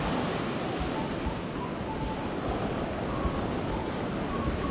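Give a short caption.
Loud, steady roar of rushing water, like surf or a waterfall, with wind buffeting the microphone.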